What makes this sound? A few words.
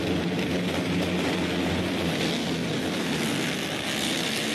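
ATV engines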